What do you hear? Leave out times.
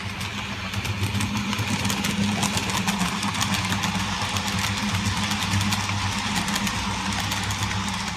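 N gauge model trains running on the track: a steady whirr of small electric motors and wheels over the rails, with rapid fine clicking and a low hum.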